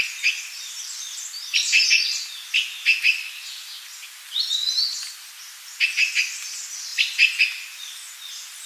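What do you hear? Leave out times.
Several forest songbirds chirping and singing.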